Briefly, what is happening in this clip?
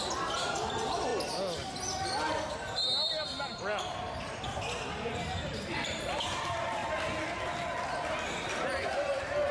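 A basketball being dribbled on a hardwood gym floor in play, short repeated bounces throughout, with voices calling from the sidelines over it.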